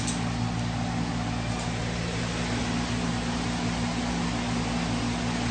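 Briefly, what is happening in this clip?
Steady low mechanical hum of a fan-like machine running in the workshop.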